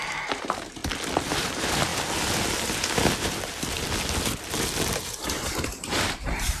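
Loose, chopped, fibrous plant material being scooped and tossed by hand, a continuous dense rustling and crackling with scattered sharp crackles. It opens with a brief pitched sound.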